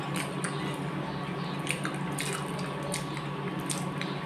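Fingers mashing and mixing rice with curry on ceramic plates: soft wet squishing with scattered light clicks of fingers on the plate, over a steady low hum.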